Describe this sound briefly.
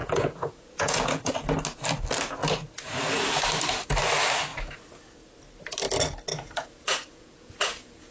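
LEGO plastic bricks and plates being handled and pressed into place: irregular sharp clicks and clacks of plastic on plastic.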